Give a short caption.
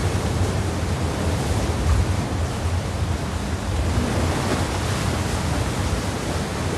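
Steady wash of wind and choppy waves, with a constant low rumble underneath and no distinct events.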